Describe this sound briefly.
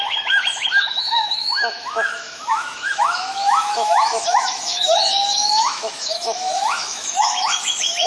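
Tropical rainforest animal chorus.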